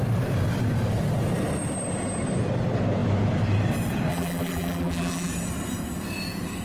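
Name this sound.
freight train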